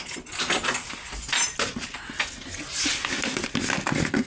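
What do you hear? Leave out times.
Steel kitchen utensils and pots clinking and scraping in irregular bursts.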